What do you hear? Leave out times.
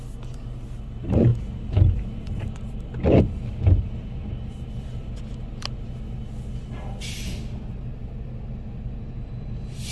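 DDI Robowash touchless car wash heard from inside the car.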